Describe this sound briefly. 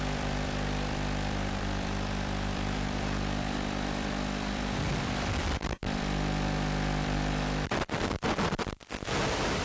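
Loud, steady hiss with a low buzz of several unchanging tones, from the audio channel of an analog FPV video link recorded in the goggles.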